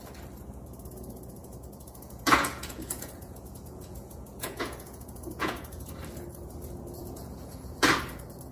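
1991 Specialized Stumpjumper's rear wheel spinning in a repair stand, its hub ratchet ticking rapidly as the chain runs over the rear derailleur. Four louder clacks from the drivetrain break in, the strongest about two and a half seconds in and near the end.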